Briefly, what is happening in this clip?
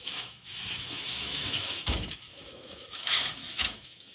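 Paper and a plastic bag rustling and crinkling in irregular bursts, with three sharp knocks spread through.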